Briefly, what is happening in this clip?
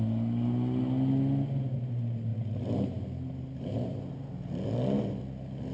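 Car engines revving and accelerating, the pitch rising and falling again and again.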